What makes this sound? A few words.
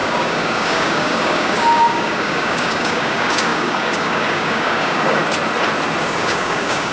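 ceramic pots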